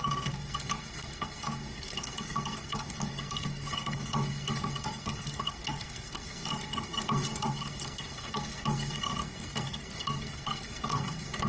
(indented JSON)
{
  "title": "backyard - backyard, rain drops in eaves gutter (mic very close)",
  "date": "2008-08-10 17:15:00",
  "description": "10.08.2008 17:15 closeup",
  "latitude": "52.49",
  "longitude": "13.42",
  "altitude": "45",
  "timezone": "Europe/Berlin"
}